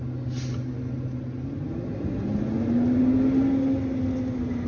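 Rear-loader garbage truck's engine idling, then revving up as the truck pulls away, loudest about three and a half seconds in. A short hiss of air comes about half a second in.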